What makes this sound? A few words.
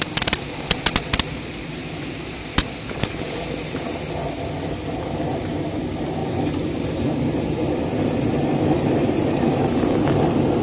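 rain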